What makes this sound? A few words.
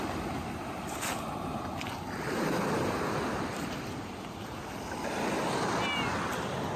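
ocean waves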